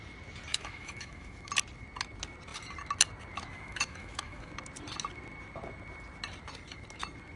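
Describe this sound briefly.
Steel gear parts clinking and knocking as planetary gears are handled and lifted out of the gearbox housing.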